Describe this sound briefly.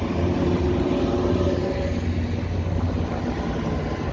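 Road traffic passing close by: a steady low rumble of vehicle engines and tyres, from the minibuses and buses driving past.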